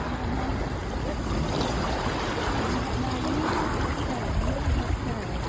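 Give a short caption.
Seawater washing and trickling against the jetty rocks, a steady rushing with a few brief gusts and low bumps.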